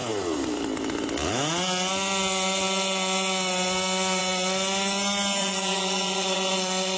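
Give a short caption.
Holzfforma G660 two-stroke chainsaw (a Stihl MS660 clone) on a Norwood PM14 chainsaw mill.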